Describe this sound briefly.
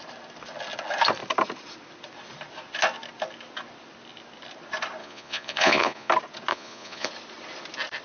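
Wiring-harness connectors being unplugged from the back of a factory car radio: irregular clicks and rattles of the plugs, latches and wires.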